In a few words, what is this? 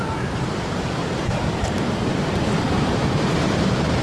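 ocean surf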